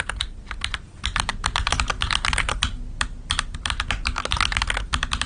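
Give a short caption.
Mechanical keyboard with Gateron Oil King v2 linear switches being typed on: runs of quick keystroke clicks broken by short pauses.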